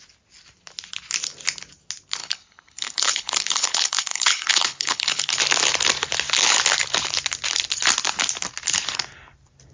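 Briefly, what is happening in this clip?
A Pokémon TCG booster pack's foil wrapper being crinkled and torn open by hand. It starts as scattered crackles.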